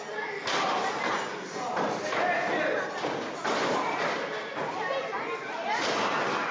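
Wrestling-ring impacts: about half a dozen heavy thuds of bodies and strikes landing, spread a second or more apart, with crowd voices shouting over them.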